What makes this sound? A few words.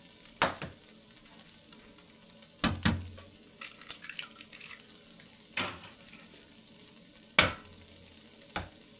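griddle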